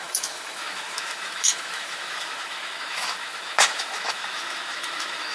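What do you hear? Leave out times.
Kitchen dishes and cutlery clinking: a metal spoon against a glass bowl and dishes set down on a counter give scattered sharp clinks and knocks.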